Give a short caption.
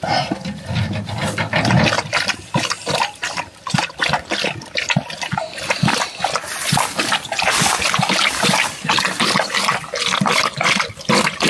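Two large dogs lapping water from a metal trough.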